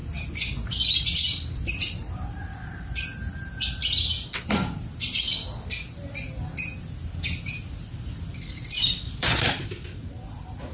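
Birds chirping again and again in short high calls. About nine and a half seconds in comes a single sharp report, the loudest sound: a shot from a GCMAG air rifle with a Lothar Walther polygon barrel firing a pellet.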